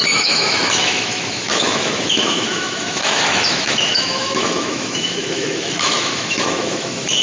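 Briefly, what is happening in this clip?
Doubles badminton rally.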